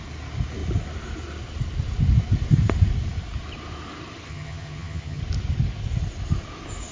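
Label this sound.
wind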